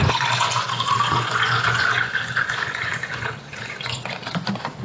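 Water poured from a plastic bottle into a steel tumbler, a splashing fill that trails off over about three seconds.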